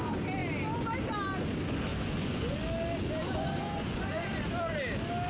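Loud, steady engine and wind noise inside the cabin of a small skydiving aircraft in flight, with voices calling out over it.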